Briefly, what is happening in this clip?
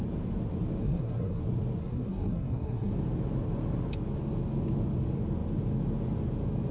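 In-cabin sound of a BMW E90 320i under way: its 2.0-litre N46 four-cylinder running at a steady, even pace under road and tyre rumble. A few faint ticks come through now and then.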